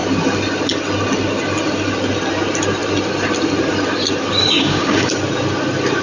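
A few light clicks of chopsticks against the metal pot while wontons are picked out of the broth, over a low steady hum.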